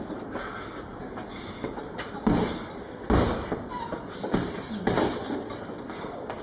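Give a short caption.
Boxing gloves punching a hanging heavy bag.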